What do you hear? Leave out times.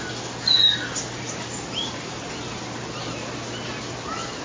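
Birds calling.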